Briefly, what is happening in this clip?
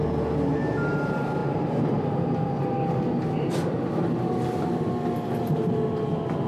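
Electric local train running at speed, heard from inside the front car: a steady rumble of wheels on rail with a motor whine that glides slowly down in pitch.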